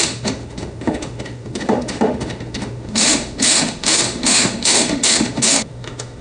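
Socket ratchet clicking as it unthreads a fuel tank mounting bolt: a few scattered clicks at first, then a regular run of about three ratcheting strokes a second, stopping near the end.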